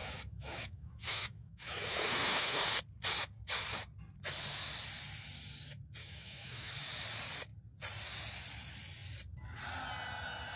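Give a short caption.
Spray hissing from a nozzle in a quick run of short bursts.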